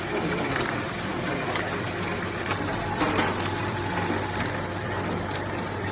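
Automatic fold-wrapping machine for bouillon cubes running: a steady mechanical clatter over a low hum, with a few faint clicks.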